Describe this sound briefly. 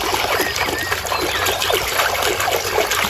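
Water splashing and sloshing in a plastic tub as a hand scrubs vigorously under the surface: a dense run of quick, irregular splashes.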